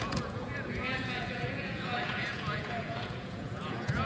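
Voices calling out across a reverberant gym during a wrestling bout, over the dull thuds and scuffs of the wrestlers' feet and hands on the mat. A single sharp knock stands out about a third of a second in.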